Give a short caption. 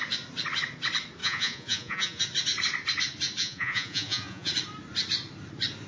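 Yellow-vented bulbul (terucuk) chattering, a dense, unbroken run of short, rapid calls.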